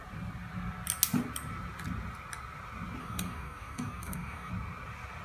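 A handful of short sharp clicks, a cluster about a second in and single ones later, over a low rumble and a faint steady high hum.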